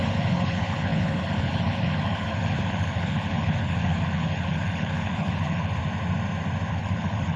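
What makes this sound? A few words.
combine harvester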